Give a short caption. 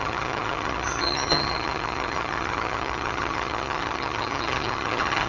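Toy tractor running with a steady engine sound in three stretches.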